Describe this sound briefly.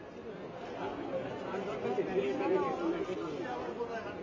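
Crowd chatter: several people talking over one another, with no single clear speaker.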